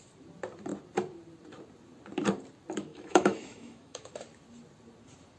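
Rear filter frame of a Delta Lux DL-0836 cyclone vacuum cleaner being fitted back into its plastic housing: an irregular series of plastic clicks and knocks, the loudest about three seconds in.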